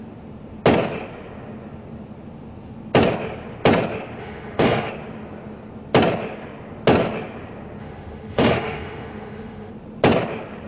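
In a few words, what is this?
rifle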